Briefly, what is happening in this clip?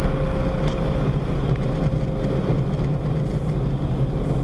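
Car engine idling and creeping forward at low speed, heard from inside the cabin: a steady low rumble with a thin steady tone above it.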